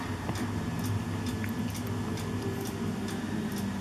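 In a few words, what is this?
ticking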